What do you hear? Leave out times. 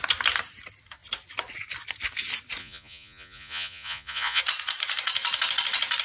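Rapid metallic clicking and rattling from the old timing chain of a 1.3 HDI diesel engine being shaken by hand against its guides.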